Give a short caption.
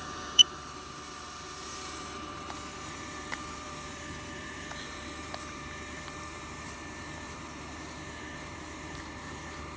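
DJI Spark quadcopter's propellers whining steadily, heard from a distance as several held tones over a low hum. A few sharp clicks break in.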